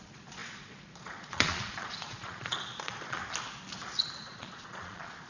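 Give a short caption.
Table tennis ball clicking back and forth off the rubber paddles and the table during a rally.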